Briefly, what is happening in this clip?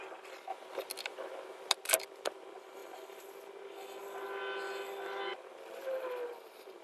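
Light desk-work handling sounds of pencil, ruler and paper: scattered small scrapes, taps and clicks.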